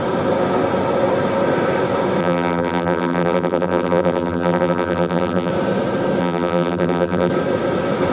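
Turboprop airliner's engine and propeller running during taxi, heard from inside the cabin: a steady drone with several held tones over a rush of noise.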